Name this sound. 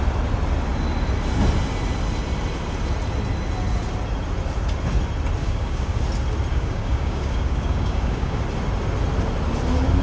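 tram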